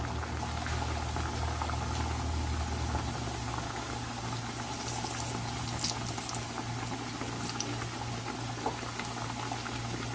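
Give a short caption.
Two masa quesadillas deep-frying in hot oil in a stainless-steel pot: a steady bubbling sizzle.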